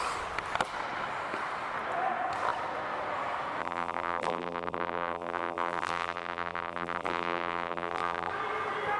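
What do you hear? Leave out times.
Live ice hockey play: a steady wash of skate blades scraping the ice and rink noise, broken by scattered sharp knocks of sticks and puck against the ice and boards, with players' voices calling in the distance.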